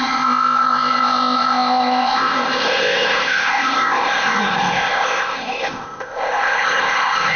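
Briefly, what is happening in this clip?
Small 12-volt DC motor of a homemade mini bench drill whining at a steady high pitch.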